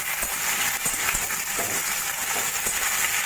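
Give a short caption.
Diced pumpkin, potato and pointed gourd sizzling steadily as they fry in hot oil in a kadai, with a few light scrapes and taps of a spatula stirring them.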